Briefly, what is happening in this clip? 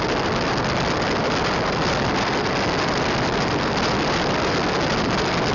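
Steady, loud rushing noise of a dryland dog rig moving along a tarmac road: wind buffeting the microphone mixed with the rig's wheels rolling, with a thin steady high tone beneath.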